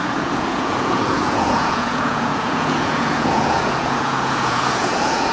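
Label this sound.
vehicle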